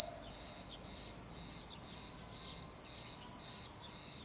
Morning sounds on the road to Goynuk Canyon.
Recorded with Zoom H2n